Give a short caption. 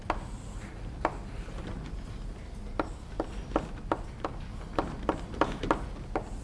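Chalk writing on a blackboard: a string of irregular, short sharp taps and strokes as a formula is written out.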